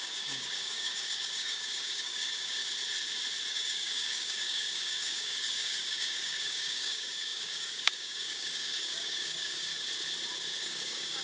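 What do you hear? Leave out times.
Steady high insect chorus, a continuous buzzing drone.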